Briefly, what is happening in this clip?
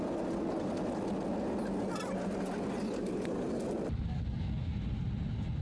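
Bus cabin noise while riding: a steady engine and road drone with a low hum.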